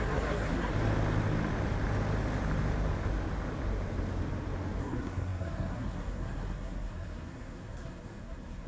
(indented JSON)
{
  "title": "Berlin: Vermessungspunkt Friedel- / Pflügerstraße - Klangvermessung Kreuzkölln ::: 01.04.2011 ::: 01:05",
  "date": "2011-04-01 01:05:00",
  "latitude": "52.49",
  "longitude": "13.43",
  "altitude": "40",
  "timezone": "Europe/Berlin"
}